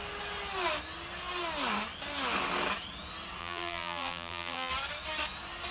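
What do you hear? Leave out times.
Electric die grinder with a carving burr cutting into wood.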